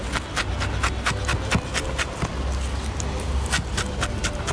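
Chef's knife finely chopping basil leaves on a wooden cutting board: quick, irregular knocks of the blade against the wood, several a second.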